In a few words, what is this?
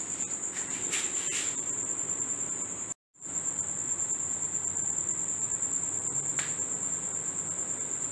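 insect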